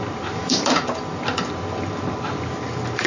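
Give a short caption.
Wire whisk clinking against a glass measuring bowl as cauliflower florets are tossed in a thick cream sauce.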